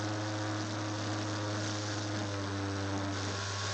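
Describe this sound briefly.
Electric motor and propeller of a Multiplex FunCub radio-controlled plane, heard on board: a steady whine with many overtones that shifts slightly in pitch a few times as the throttle changes.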